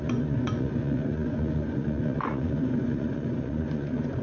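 Stock boiling hard in a pot on a gas stove: a steady low rumble of bubbling. A few light clicks sound as a metal ladle touches the pot, the loudest about two and a half seconds in.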